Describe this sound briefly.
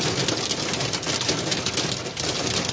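Heavy rain pelting a car's windshield, heard from inside the car: a dense, steady hiss of drops that swells and eases slightly.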